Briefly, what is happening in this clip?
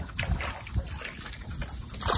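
Water sloshing and small knocks around a canoe.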